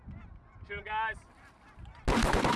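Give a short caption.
A flock of geese honking overhead.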